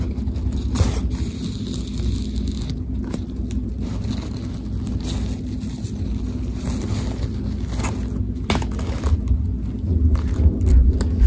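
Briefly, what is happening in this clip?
Tulle netting and satin ribbon rustling and crinkling faintly as hands push a needle and pull thread through them.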